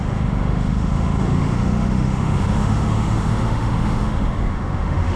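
A small motorcycle engine running steadily at cruising speed, heard from the rider's own bike, with rushing wind noise over the camera microphone.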